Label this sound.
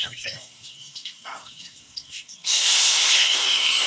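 frying sizzle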